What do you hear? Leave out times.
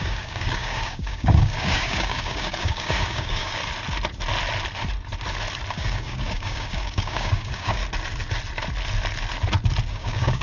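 Aluminium foil being crinkled, folded and pressed shut by hand into a parcel: a continuous crackling rustle with a few brief pauses.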